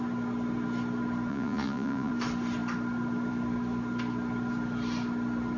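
Over-the-range microwave oven running with food inside, a steady hum, with a few faint clicks.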